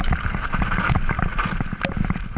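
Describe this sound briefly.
Mountain bike riding down a rocky singletrack: a constant clatter and rattle of the tyres hitting stones and the bike's parts jolting over the rough ground.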